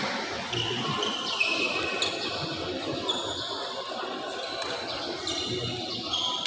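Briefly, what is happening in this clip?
Indoor sports hall ambience: a ball bouncing on the court floor.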